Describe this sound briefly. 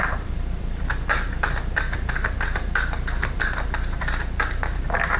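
A deck of tarot cards being shuffled by hand: an irregular run of soft clicks and slaps as the cards riffle against each other, over a steady low hum.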